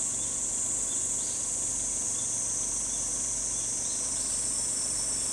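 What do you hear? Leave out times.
A steady high-pitched drone of insects, with faint short chirps now and then.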